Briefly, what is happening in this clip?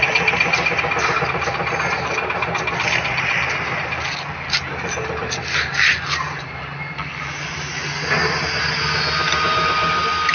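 An engine running steadily in the background, with scattered short clicks and knocks.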